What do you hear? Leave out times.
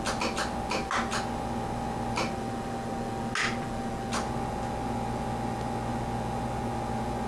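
Irregular sharp clicks from the Drake L-4B linear amplifier's front-panel controls being worked by hand, the rotary meter-selector switch among them, over a steady faint hum with a thin high tone.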